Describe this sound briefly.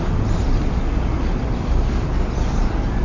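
City street ambience: a steady low rumble of traffic over a general outdoor hiss.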